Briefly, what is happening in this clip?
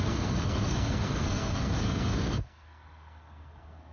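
Hot air balloon's propane burner firing in two blasts.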